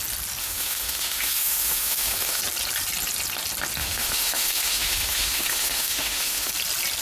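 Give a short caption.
Unbreaded, pre-boiled chicken legs deep-frying in hot oil in a cast iron wok.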